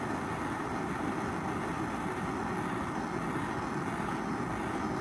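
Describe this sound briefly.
Propane torch flame hissing steadily as it heats a spot of the steel quarter panel to shrink oil-canning metal.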